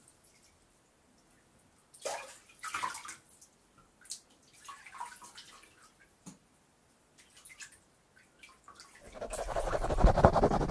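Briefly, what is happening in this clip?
Bath water in a tub: scattered drips and small splashes.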